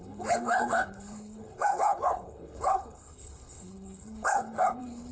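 A dog barking in quick runs: three barks, then three more, a single one, and two near the end.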